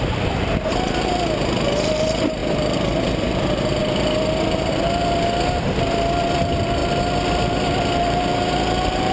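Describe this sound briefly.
Rental go-kart engine running at high revs out on track, heard from onboard over wind and road noise.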